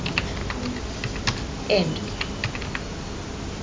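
Computer keyboard being typed on: a run of irregularly spaced key clicks as a line of code is entered.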